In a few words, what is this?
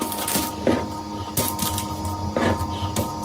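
parchment paper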